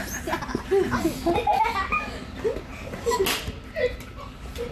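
Children laughing and giggling in short bursts, with a single sharp slap about three and a half seconds in.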